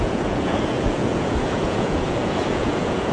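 Ocean surf washing up on a sandy beach, a steady rush of breaking waves, with wind buffeting the microphone.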